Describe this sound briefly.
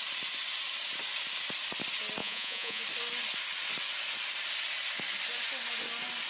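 Chicken pieces frying in very hot oil in a stainless steel pan.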